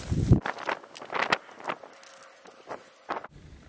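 Rustling and handling noise as the camera is moved under camouflage netting: a low rumble of wind or handling on the microphone at first, then a series of short scrapes and rustles that stop abruptly near the end.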